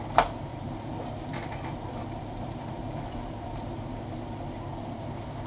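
A chef's knife knocks once on a cutting board about half a second in, cutting celery, over a steady low hum in the kitchen.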